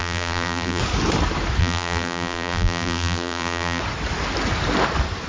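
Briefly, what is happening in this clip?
Sea waves washing on a sand beach, with wind on the microphone.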